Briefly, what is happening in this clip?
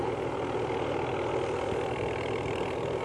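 Small helicopter flying slowly while pulling a transmission-line stringing line, its engine and rotor making a steady drone.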